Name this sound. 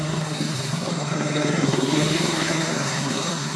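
vehicle engine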